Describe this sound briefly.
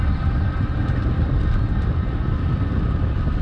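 Steady rumbling noise of a bicycle being ridden.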